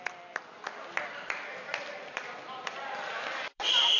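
Handclaps in a steady rhythm, about three a second at first and then spacing out, ringing in a large gymnasium, while a voice calls out a held, slowly falling note near the start. The sound cuts out shortly before the end.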